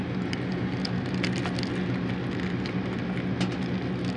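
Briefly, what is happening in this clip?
Split-type air conditioner's outdoor condensing unit running with a steady hum, its compressor and fan on again as the unit is tested after its breaker-tripping fault. Light clicks are scattered through the hum.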